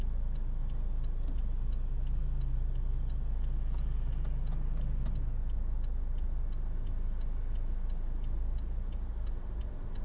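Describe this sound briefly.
Car driving on city streets: steady engine and tyre rumble.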